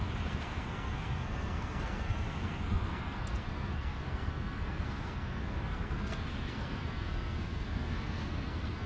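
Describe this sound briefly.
Wind buffeting the microphone in a steady low rumble over lapping water, broken by bursts of splashing at the surface from a hooked striped bass being played.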